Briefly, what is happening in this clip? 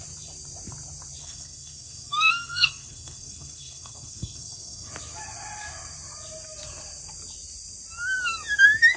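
Short, high animal calls that rise and fall, loud and close, coming in about five brief bunches of one to three calls at irregular moments. Under them runs a steady high buzz of insects.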